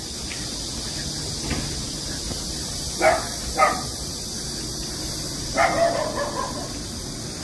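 Dogs barking in short separate barks: two single barks about three and three and a half seconds in, a quick run of barks around five and a half seconds in, and one more near the end.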